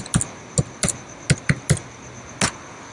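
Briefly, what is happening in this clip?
Keys on a computer keyboard typed in a quick run while a password is entered.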